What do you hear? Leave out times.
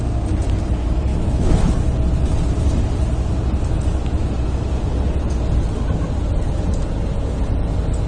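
Interior of a city bus.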